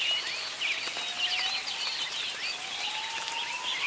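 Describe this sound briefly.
Nature ambience of many animal calls: short rising chirps repeating over a steady background hiss.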